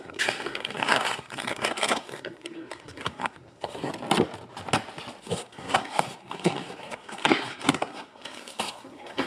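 Foil trading-card packs and plastic shrink-wrap crinkling and rustling as the packs are handled and pulled from a cardboard box, in a run of irregular sharp crackles.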